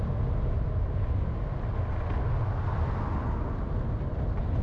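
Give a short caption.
Steady wind rumble on the microphone of a camera carried on a moving bicycle, with road and tyre noise underneath.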